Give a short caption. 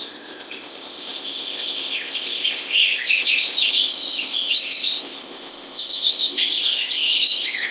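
Songbirds singing: long phrases of quick, high chirping and trilling notes, broken by a few short lulls.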